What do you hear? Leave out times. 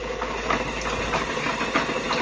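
Stuart Turner 10H model steam engine running under steam, driving a plastic beam engine water pump by belt: a steady hiss with regular light clicks, slowly growing louder.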